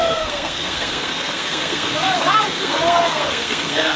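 Steady rush of a small waterfall pouring onto rocks, with people's voices calling out over it at the start and again about two seconds in.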